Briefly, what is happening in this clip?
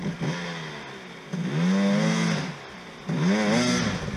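Enduro dirt bike engines revving hard in repeated bursts under load on a steep climb, each burst rising and falling in pitch.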